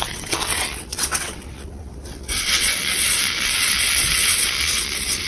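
Plastic zip bag rustling, then tiny resin diamond-painting drills rattling in a plastic drill tray as a steady, fine hiss of many small beads for about three seconds, from about two and a half seconds in.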